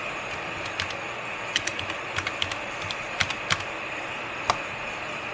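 Keys on a computer keyboard being typed: about a dozen light, irregularly spaced clicks over a faint steady hiss.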